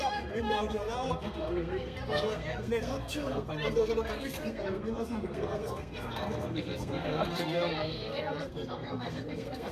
sep. 9.45 a. m. Mandarinas
Fecha: 9 de septiembre de 2021
Hora: 9:45
Coordenadas:
Dirección: Universidad de Medellín. Mandarinas facultad de comunicación.
Descripción: Sonido ambiente de Mandarinas de la facultades de comunicación en cambio de clases.
Sonido tónico: Personas Hablando durante la fila en el quiosco de Mandarinas
Señal sonora: Personas que de fondo que aveces suben el tóno, pajaros muy de fondo
Técnica: Micrófono celular estéreo
Tiempo: 3 minutos
Integrantes:
Juan José González
Isabel Mendoza Van-Arcken
Stiven López Villa
Manuela Chaverra
Antioquia, Región Andina, Colombia